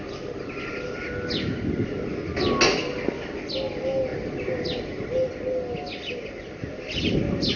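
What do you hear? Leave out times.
Small birds chirping in quick repeated calls and pigeons cooing.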